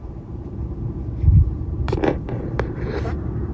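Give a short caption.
Fingers handling and pulling nylon monofilament fishing line while tying a knot: faint rubbing and scratching of fingers on the line, with a few dull low bumps.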